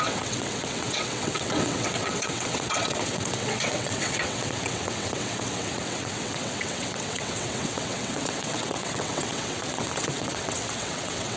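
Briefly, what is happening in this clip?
Steady rain: a constant hiss with many close, sharp drops tapping irregularly throughout.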